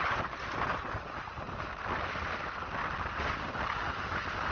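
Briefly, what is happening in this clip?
Road and wind noise from a vehicle moving along a highway.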